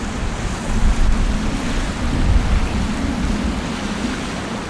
大菓葉漁港, Xiyu Township - Small beach
Small beach, Sound of the waves, Aircraft flying through
Zoom H6+Rode NT4